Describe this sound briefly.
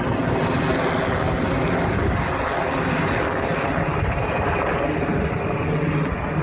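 Helicopter flying overhead, its rotor and engine a steady drone.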